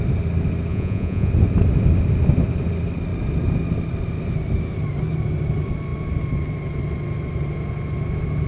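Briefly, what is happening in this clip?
Honda Gold Wing flat-six engine running at a steady road speed, with road and wind noise and a thin steady whine above the engine drone.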